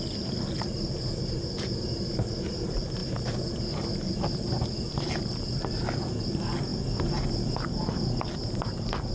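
A metal spoon stirring curry powder and water into a thick paste in a plastic bowl: scraping strokes and short clicks against the bowl, coming more often in the second half. A steady high chirr of crickets runs underneath.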